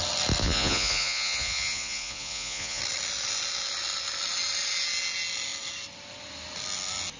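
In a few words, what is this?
angle grinder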